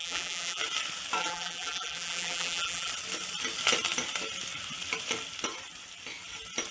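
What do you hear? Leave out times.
Chopped onion and curry leaves sizzling in hot oil with popped mustard seeds in a stainless steel pot, as a spatula stirs and scrapes against the pot.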